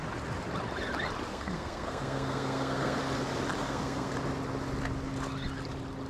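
Waves washing and breaking over jetty rocks, with wind on the microphone. About two seconds in, a steady low drone joins and holds for about four seconds.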